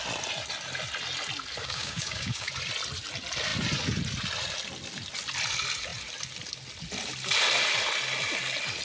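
Water splashing and streaming off a collapsible mesh fish trap (china jal) as it is hauled up out of the river, with a louder splash about seven and a half seconds in.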